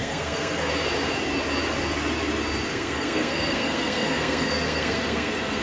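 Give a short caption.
Dyson vacuum cleaner running steadily over carpet, a steady motor whine over a rushing air noise.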